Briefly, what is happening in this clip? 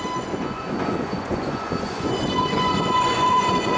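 R142A subway train departing.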